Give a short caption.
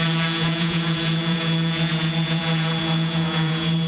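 XAircraft X650 V4 quadcopter's brushless motors and propellers buzzing steadily in flight, heard from the camera mounted on the craft, with a high whine over a low hum whose pitch wavers slightly.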